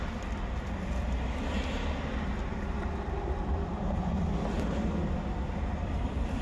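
Steady low rumble of vehicle and street traffic noise, swelling slightly about three and a half to four and a half seconds in.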